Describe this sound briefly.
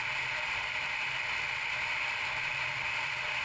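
Mercedes-Benz C250 Coupe cruising at a steady speed: a loud, even rush of wind and tyre noise with a low hum underneath that never changes.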